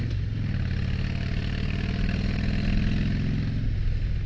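2007 Harley-Davidson Dyna Street Bob's Twin Cam 96 V-twin running under way on a winding road. The engine note dips briefly near the start, then holds steady.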